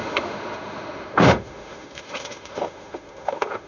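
A car door, the front door of a Honda CR-V SUV, slammed shut about one and a half seconds in, the loudest sound. Light clicks and jingling, like keys being handled, follow inside the car.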